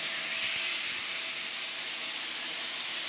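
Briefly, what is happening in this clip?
Large water-cooled circular diamond saw cutting a stone block.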